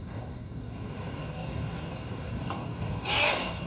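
Steady low rumble of room noise, with a brief, louder rush of noise a little over three seconds in.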